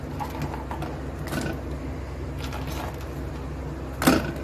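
Light taps and knocks as fried dumplings are handled and dropped one by one into a metal bowl of yogurt, with one louder knock about four seconds in, over a low steady hum.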